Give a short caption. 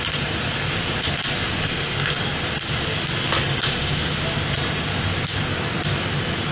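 Mustard and cumin seeds sizzling in hot oil in a small pan for a tempering.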